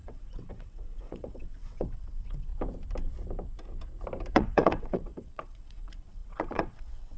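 Irregular knocks and splashing water at the side of a kayak as a blue catfish is hauled aboard by hand, over a steady low rumble. The loudest splashes come about four and a half seconds in and again about six and a half seconds in.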